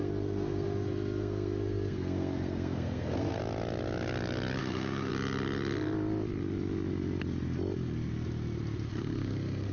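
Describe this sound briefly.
Kawasaki KLX110R pit bike's small four-stroke single with a Big Gun EVO full exhaust, ridden under throttle: the engine note climbs and drops repeatedly as it is revved and shifted through the gears.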